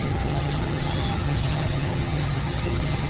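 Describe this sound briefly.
Marker pen writing on a whiteboard, giving faint, scattered strokes over a steady low hum.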